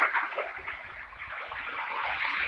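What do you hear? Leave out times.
A loaded tipper lorry falling off a collapsing embankment into a flooded stream.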